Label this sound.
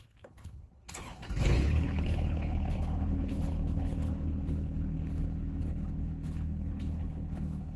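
car engine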